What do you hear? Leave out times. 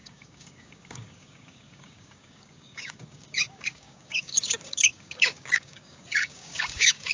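Nestlings begging for food.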